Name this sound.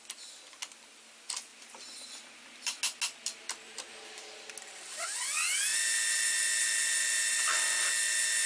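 milling machine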